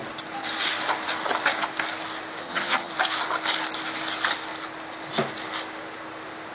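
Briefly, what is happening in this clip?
A hand squishing and kneading wet gram-flour and rice-flour batter in a plastic bowl as water is worked in: irregular soft squelches and pats, over a faint steady hum.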